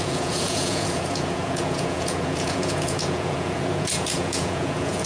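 Light plastic clicks and rattles as small clear plastic storage containers for diamond painting drills are handled. There is a quick run of three sharper clicks a little past the middle.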